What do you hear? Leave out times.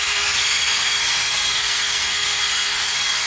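Cordless drill spinning a rubber eraser wheel against an RV's fiberglass front mask, stripping the old 3M mask coating off the paint: a steady whirring grind that swells and eases as it is worked.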